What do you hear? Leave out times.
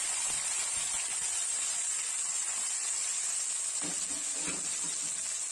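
Chopped tomatoes and onions sizzling in hot oil and spice paste in a wok, just added. A steady hiss that slowly dies down as the pan cools.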